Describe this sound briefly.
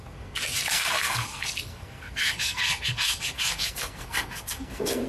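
A coconut husk scrubbed hard over an elephant's wet, rough skin: rasping scrapes in quick bursts of strokes, with short pauses between.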